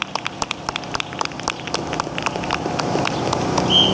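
Scattered applause from an audience: single hand claps at an uneven pace, thinning out toward the end. A short high tone sounds near the end.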